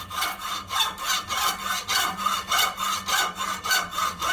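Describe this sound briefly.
Hand hacksaw cutting through a steel shotgun barrel held in a vise, in fast, even back-and-forth strokes with a rasping metal scrape.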